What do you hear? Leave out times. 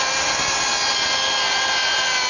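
Makita 40V XGT brushless rear-handle 7-1/4-inch circular saw making a long cut along a length of lumber, a steady loud whine of the blade and motor in the wood.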